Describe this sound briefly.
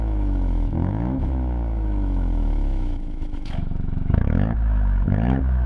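Ford Fiesta MK8 ST's 1.5-litre turbocharged three-cylinder engine idling steadily through a Scorpion GPF-back exhaust.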